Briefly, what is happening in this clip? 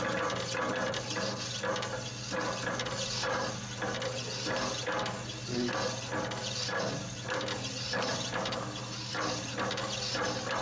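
Coffee printer's inkjet print-head carriage shuttling back and forth as it prints onto a coffee's foam, its motor whirring in short repeated passes over a steady low hum.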